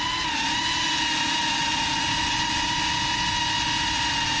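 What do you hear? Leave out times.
Motors and propellers of a GEPRC Cinelog 35 FPV cinewhoop drone whining at a steady pitch in flight.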